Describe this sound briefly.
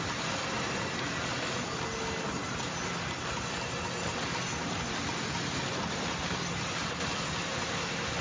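Vertical band sawmill running steadily, its blade ripping lengthwise through a log.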